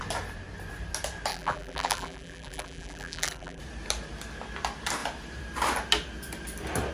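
Irregular clicks and light clatter of car wiper blades being handled: taken down from display hooks and laid on a glass counter.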